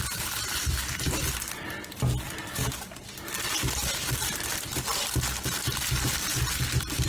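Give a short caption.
Thin plastic wrapper of a Milliput epoxy putty stick crinkling as it is folded shut by gloved hands.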